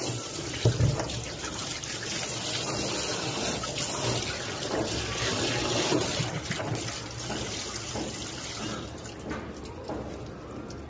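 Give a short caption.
Water from a hose pipe spraying and splashing onto the plastic floor of a top-loading washing machine's outer tub, rinsing out the dirt.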